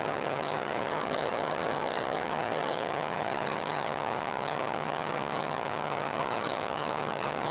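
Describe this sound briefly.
Outdoor nature ambience: birds chirping over a steady wash of noise that slowly swells and eases.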